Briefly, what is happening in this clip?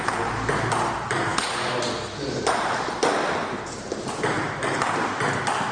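Table tennis rallies: the ball clicking in quick succession off the bats and the table, with the clicks ringing in a bare, echoing room.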